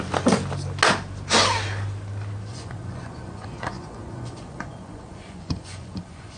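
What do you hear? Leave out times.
Hands handling a folding case.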